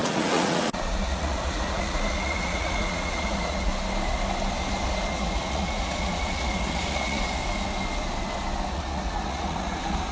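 Typhoon wind blowing hard and steadily: a dense rushing noise with a deep rumble under it and a faint thin whistle over the middle part. Near the end it cuts out suddenly, then one short loud rush.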